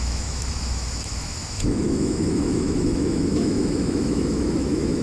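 A lighter is clicked a few times at a titanium remote-canister gas stove burner (Olicamp Xcelerator). About two seconds in, the burner catches and burns with a steady, low rushing sound.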